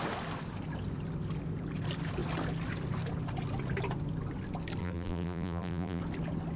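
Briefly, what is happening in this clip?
Harbour tour boat's engine droning steadily.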